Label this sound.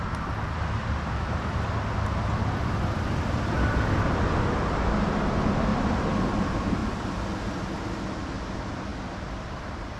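creek water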